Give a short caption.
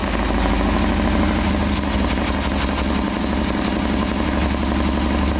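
1928 BMW R 47's 494 cc flat-twin engine idling steadily, freshly started from cold.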